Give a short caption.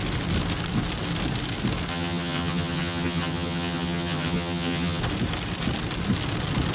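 Rain on a moving car's windshield and body, heard from inside the car, mixed with the steady low hum of the engine and tyres on the wet road.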